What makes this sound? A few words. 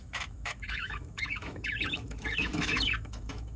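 budgie chick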